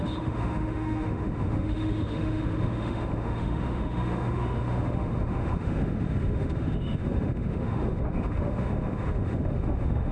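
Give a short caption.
Backhoe loader's diesel engine running steadily at road speed, heard from inside its cab.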